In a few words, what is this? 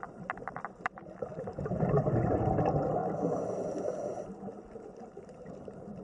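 water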